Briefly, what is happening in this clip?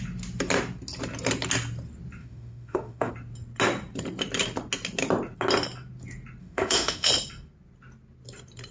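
Plastic-covered magnetic toy sticks and balls clattering and clicking as they are handled on a table and snapped together.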